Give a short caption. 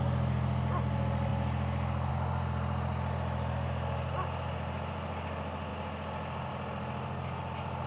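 Tractor engine running steadily under load as it pulls a ripper through hard, compacted soil.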